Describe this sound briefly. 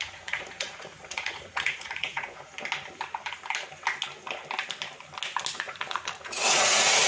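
Mustard seeds popping and crackling in hot oil in a small tempering pan, with curry leaves and dried red chillies, in quick irregular clicks.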